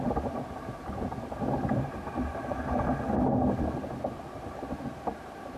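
RC truck driving fast over loose dirt, heard from a camera mounted on it: a steady high motor whine over the gritty rush of tyres on dirt, with a few short knocks as it hits bumps.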